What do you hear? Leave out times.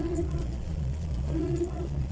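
Inside a car's cabin in the rain: steady engine and wet-road rumble, with the windshield wipers sweeping.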